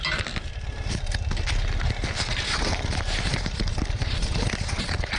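Handling noise from a camera being taken off its mount and moved about: irregular knocks, clicks and rubbing against a padded jacket, over a low rumble.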